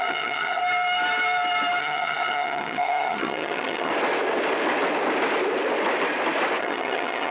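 Train horn sounding one long blast that cuts off about three and a half seconds in, followed by the steady rushing rumble of a train running by.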